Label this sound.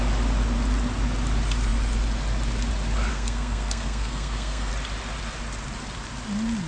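rain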